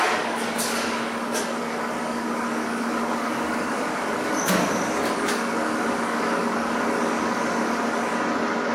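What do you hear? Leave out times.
Stud-making machine running, fed with wire from a coil on a payoff reel: a steady mechanical running noise with a constant hum, broken by three sharp metallic knocks.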